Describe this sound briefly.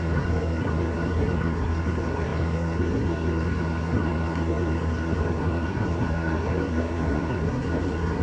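Steady cabin noise of a Boeing 737 airliner in flight, heard from a window seat over the wing: a deep, even jet-engine and airflow rumble with a thin steady high tone on top.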